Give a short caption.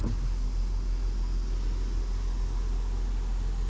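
BMW X5 being driven: a steady low rumble of engine and road noise, with a few sharp clicks.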